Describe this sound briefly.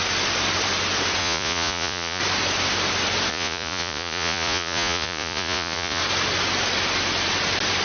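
Coldwater River floodwater rushing through a residential street: a steady, unbroken rush of water.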